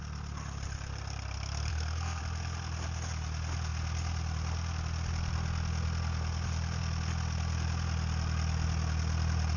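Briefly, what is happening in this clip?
1939 Allis-Chalmers B tractor's four-cylinder engine running steadily as the tractor is driven, growing louder as it draws near.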